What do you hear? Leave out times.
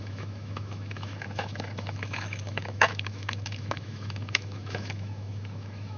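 Kittens eating dry kibble from a plastic tray.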